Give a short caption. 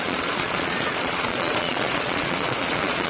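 Steady rain falling on plastic tent sheeting and a muddy lane.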